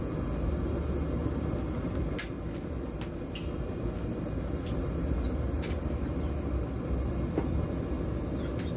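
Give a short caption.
Steady rushing of a gas burner under a wok of water boiling with sea snails in it, with a few sharp clicks of a metal spatula against the shells and the pan.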